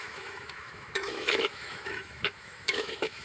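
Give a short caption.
Pork curry being stirred in a clay pot over a wood fire: irregular scraping strokes of the stirring tool against the pot over a steady sizzle from the heating meat and spices.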